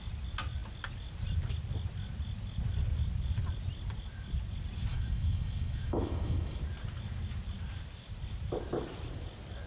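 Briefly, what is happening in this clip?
Crickets chirping steadily in a high, regular pulsing trill.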